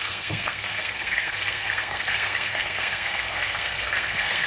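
Fish frying in oil in a frying pan: a steady sizzle with fine crackling.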